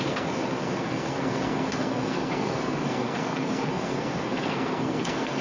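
Steady room tone: a constant hiss with a low hum underneath and a few faint ticks.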